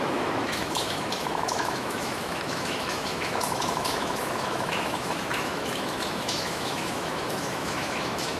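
Steady rain with water dripping and splashing in many short scattered drops; one sharp tap near the end.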